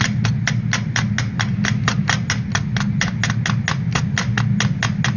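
A kitchen knife taps rapidly and evenly on a plastic cutting board, about five chops a second, as it finely minces a piece of liver. A steady low hum runs underneath.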